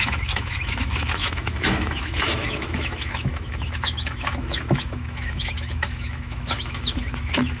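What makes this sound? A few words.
quail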